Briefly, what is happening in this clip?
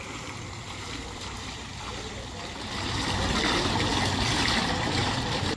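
Water from a small fountain's jets splashing and spilling into its tiled basin.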